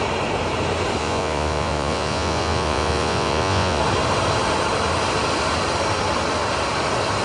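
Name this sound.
jet engine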